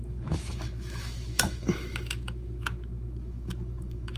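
Light clicks and taps from a dishwasher water inlet valve and its brass hose fitting being handled, the sharpest about one and a half seconds in, with a short soft hiss-like noise from about half a second to a second in.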